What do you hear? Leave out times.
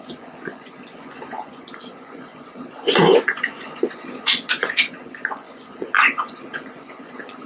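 Close-up wet eating sounds of fruit jelly and red grapes: a spoon scooping soft jelly from a plastic cup, with mouth smacks, slurps and chewing as a run of small wet clicks.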